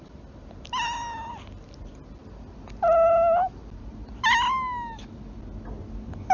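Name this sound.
cat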